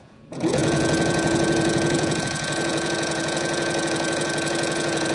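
Electric sewing machine starting up about half a second in, its motor whine rising briefly to speed, then running steadily as it stitches a side seam through cotton fabric.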